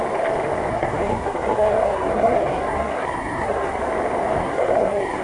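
Bicycle riding along a path: a steady rush of tyre and wind noise, with a few faint clicks.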